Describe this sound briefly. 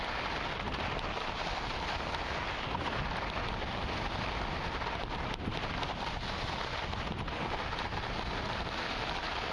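Snow hissing and scraping under a fast downhill run on a snowfield, with wind rushing over the microphone.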